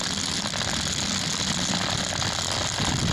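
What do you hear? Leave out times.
Homemade mini jackhammer running, its bit chattering rapidly against concrete as it bores a hole: a steady, even mechanical rattle.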